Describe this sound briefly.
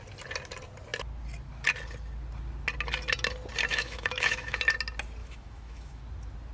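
Hollow bamboo tubes and sticks knocking and clinking against each other and against a terracotta pot as they are picked out and fitted together. The clacks come in scattered clusters, some with a short ringing note.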